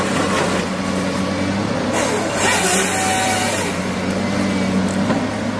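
Komatsu PC300LC-8 excavator running a Pro700 harvester head: the engine and hydraulics hold a steady hum while the head feeds and saws a log, giving two long rushing bursts, the second about two seconds in. A sharp crack comes just after the start.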